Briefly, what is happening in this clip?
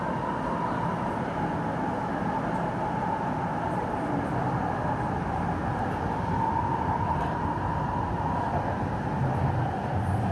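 São Paulo Metro Line 5-Lilac train running, heard from inside the car: steady running noise with a whine held at one pitch.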